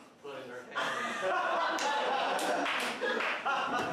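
Live audience applauding, with crowd voices mixed in, breaking out about a second in and carrying on loudly.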